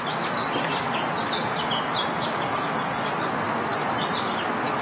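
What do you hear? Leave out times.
Frequent short, high-pitched chirps and squeaks in clusters over a steady background hiss, with a few light clicks.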